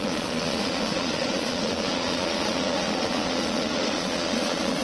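Hot air balloon's propane burner firing in one long steady blast as the basket lifts off.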